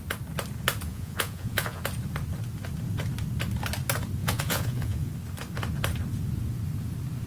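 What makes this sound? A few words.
fan switch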